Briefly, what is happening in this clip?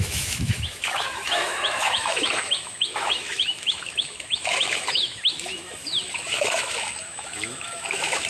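Small birds chirping over and over in short falling notes.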